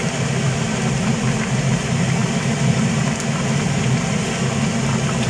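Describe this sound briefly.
A pot of vegetable broth at a rolling boil on the cooktop, bubbling steadily.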